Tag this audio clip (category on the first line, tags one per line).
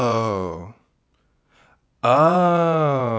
Speech > Solo speech
ahh
audience
crowd
oh
ooh